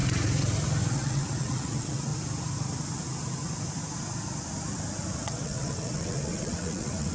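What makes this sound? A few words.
vehicle engine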